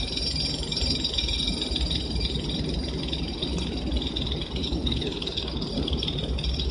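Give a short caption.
Alstom Citadis 302 tram moving slowly along its track: a steady low rumble with a thin, steady high whine over it.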